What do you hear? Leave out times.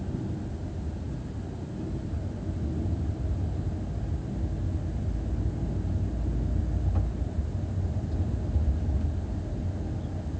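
Steady low rumble of a moving bus's engine and tyres on the road.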